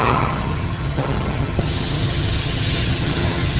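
Rustling hiss of handheld camera handling at the start, then a steady low hum with a single sharp click about one and a half seconds in.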